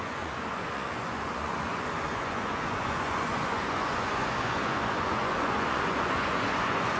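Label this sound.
jet engine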